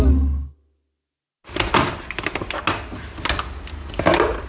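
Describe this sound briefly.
Plastic clicks and knocks of a mini food-chopper's bowl and dome lid being handled and opened on a table, about a dozen irregular taps with no motor running.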